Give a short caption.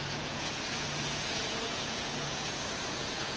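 Wet city-street traffic: a steady hiss of tyres on rain-soaked pavement, with a transit bus engine's low hum coming and going underneath.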